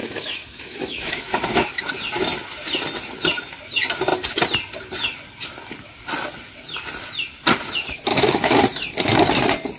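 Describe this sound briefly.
A hand-cranked cast-iron corn sheller stripping kernels off dry cobs.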